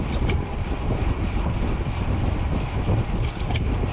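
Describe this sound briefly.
Wind buffeting the microphone of a camera riding along on a moving bicycle, giving a steady, loud rumbling rush.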